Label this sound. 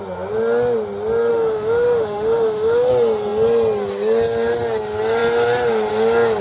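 RC airplane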